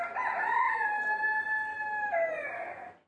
Fair poultry Barn chick rost various-007
Fair Poultry Barn Various chickens and rooters crowing and making noise.
Chickens, Roosters, Crow, Field-Recording, Morning